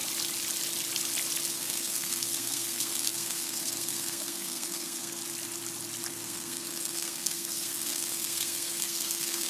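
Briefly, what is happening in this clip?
Floating pond fountain spraying water, a steady splashing hiss of the spray falling back onto the pool's surface, with a steady hum underneath.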